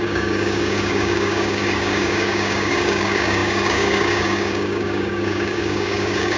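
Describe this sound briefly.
Wood lathe motor humming steadily while a spindle gouge cuts the spinning oak handle blank.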